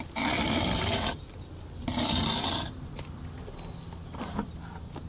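Two scraping strokes of a metal putty knife through wet stucco patch, each about a second long, followed by a light click.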